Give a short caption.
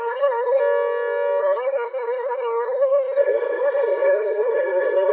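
Civil defense siren wailing: a loud, held tone with a lower layer that slowly falls in pitch as it winds down.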